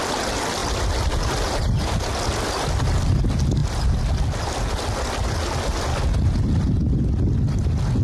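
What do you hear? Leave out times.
Wind buffeting the microphone with a low, gusty rumble.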